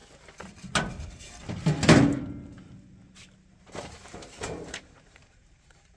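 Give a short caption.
Handling knocks and rustles inside a furnace cabinet, against its sheet metal and wiring.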